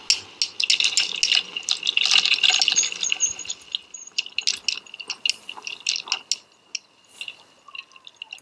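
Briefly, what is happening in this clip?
Sharp, irregular clicks and ticks from a bicycle being ridden along a city street, over a thin steady high tone.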